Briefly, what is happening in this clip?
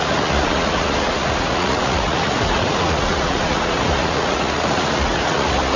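Shallow, fast mountain river rushing over rocks in a loud, steady roar of water.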